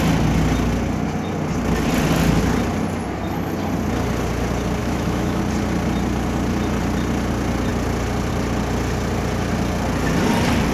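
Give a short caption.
Volvo B7RLE single-deck bus's six-cylinder diesel engine running under way, heard from inside the passenger saloon, with road noise and several brief louder swells.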